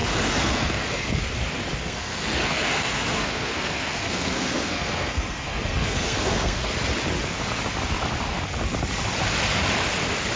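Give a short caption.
Small waves breaking and washing up a shingle beach.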